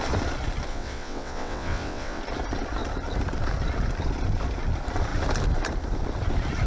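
Mountain bike riding fast down grassy singletrack: wind rushing over the camera microphone and the rumble and rattle of the bike over bumpy ground, with a couple of sharp knocks about five seconds in.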